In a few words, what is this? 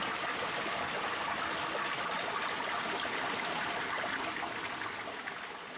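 stream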